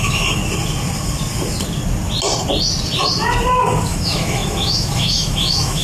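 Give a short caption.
Wooden spatula working a pancake on a nonstick pan.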